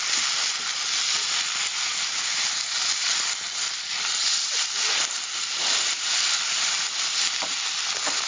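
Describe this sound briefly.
Bacon sizzling in a pan.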